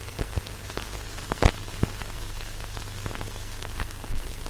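Surface noise of a 1930s film soundtrack: steady hiss over a low hum, with a few scattered clicks, the sharpest about one and a half seconds in and another near the end.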